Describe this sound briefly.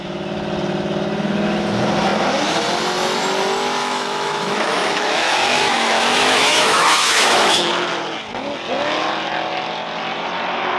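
A Chevrolet Camaro and an older compact pickup racing off the line side by side, their engines revving with pitch climbing several times through the gears.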